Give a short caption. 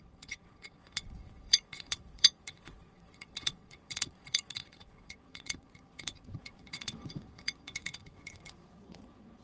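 Small KKmoon airbrush piston compressor running, stopping.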